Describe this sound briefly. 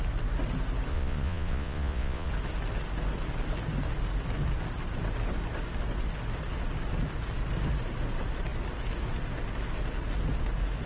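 A car driving on a wet expressway in the rain: steady tyre and road noise with a deep rumble underneath and the hiss of rain and spray.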